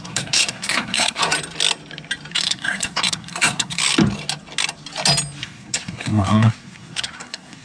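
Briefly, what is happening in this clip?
Hand socket ratchet clicking rapidly as a bolt is worked loose on an engine's cylinder head.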